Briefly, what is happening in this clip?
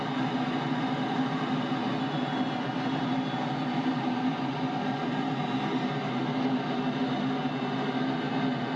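Steady drone of a light aircraft's engine and airflow heard from inside the cockpit, unchanging throughout.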